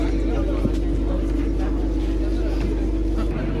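Steady low hum of a passenger boat's engine running, with people talking faintly around it.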